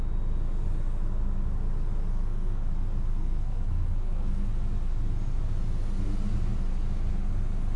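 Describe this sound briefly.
Steady low rumble of idling and passing road vehicles, heard from inside a car.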